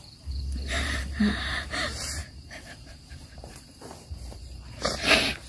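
A person's heavy, gasping breaths, the loudest a little past five seconds in, over a low rumble.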